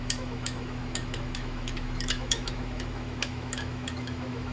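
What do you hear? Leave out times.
Metal spoon clinking irregularly against the inside of a glass jar while stirring stump remover and sulfuric-acid drain opener together, over a steady low hum.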